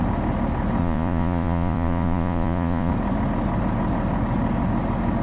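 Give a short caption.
2001 Freightliner FL112 tri-axle dump truck's diesel engine idling steadily.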